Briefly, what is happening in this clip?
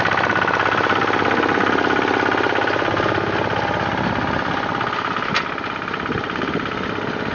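Kubota ZT155 single-cylinder diesel engine of a two-wheel power tiller running under load as it pulls a loaded trailer through mud.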